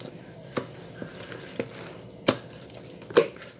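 Hands squeezing and turning raw beef steaks in marinade in a plastic bowl: a soft wet squishing, broken by a few sharp slaps of wet meat.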